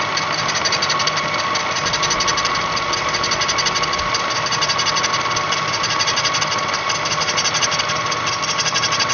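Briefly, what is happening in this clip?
Bridgeport milling machine running a fly cutter across a cast-iron drill press table, played back sped up: a steady whine with a rapid, even ticking from the interrupted cut. The cutter bites only on the back of its swing, a sign that the mill head is out of tram.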